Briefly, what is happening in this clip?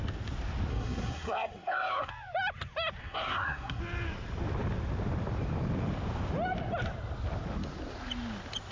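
Wind buffeting the microphone of a camera worn by a skier gliding down a groomed piste, a steady low rumble.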